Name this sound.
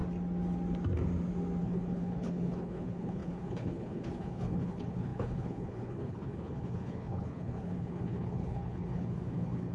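cordless drill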